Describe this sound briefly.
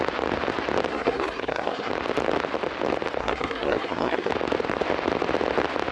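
Aerial fireworks display: a dense, continuous barrage of shell bursts and crackling.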